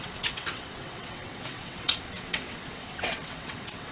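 A few light, separate clicks and taps, about eight, scattered unevenly from hands handling cables and computer hardware on a metal bench.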